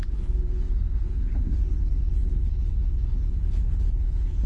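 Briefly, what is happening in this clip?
City bus engine running steadily, heard from inside the cabin.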